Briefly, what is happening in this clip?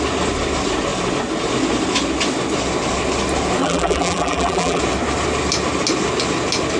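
Steel bolts being driven through a 3D-printed plastic part with an Allen key.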